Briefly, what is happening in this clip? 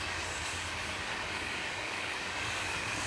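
Florida East Coast Railway freight train's cars rolling past close by: a steady loud rumble and rattle of steel wheels on rail, with scattered clacks of wheels over rail joints.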